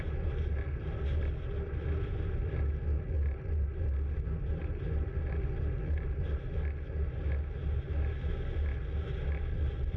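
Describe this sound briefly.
Wind buffeting the microphone of a road bike riding at speed, a steady heavy rumble, mixed with tyre and road noise and a few sharp clicks.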